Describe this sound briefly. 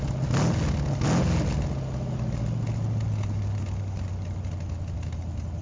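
C4 Corvette V8 started through a new true-dual exhaust with Cherry Bomb mufflers and no catalytic converters.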